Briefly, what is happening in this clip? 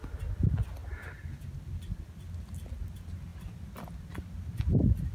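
Footsteps on a paved driveway: a few irregular scuffs and thumps over a steady low rumble.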